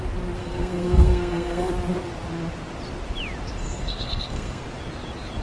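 A flying insect buzzing past for about two seconds, a steady hum that then fades out, with a brief low thump about half a second in. Birds chirp short high trills in the background.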